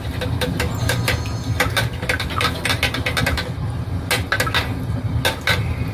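Ceramic soup spoon clinking and scraping against a steel ladle and wok, a run of irregular light clicks, while oyster sauce is worked off the spoon into the broth. A low steady hum underneath.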